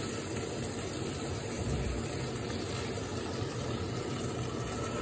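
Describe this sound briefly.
Cheese-topped burger patty sizzling steadily in a frying pan under a glass lid.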